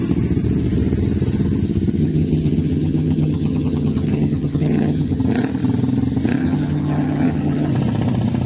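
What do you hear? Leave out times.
Several motorcycle engines idling together.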